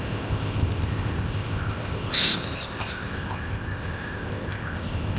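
A bird calls: one short, sharp, high call about halfway through, then a shorter second one, over a steady low rumble.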